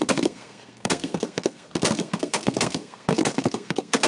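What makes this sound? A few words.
gunfire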